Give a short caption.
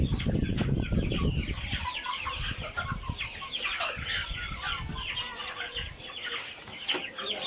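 A flock of tiger chickens clucking and calling continually, many birds at once.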